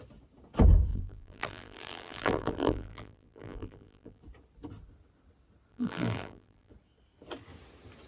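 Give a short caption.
Wooden cabinet panel being handled and nudged into place against a van wall: several dull knocks and thumps of wood, with rubbing and scraping of hands and wood in between.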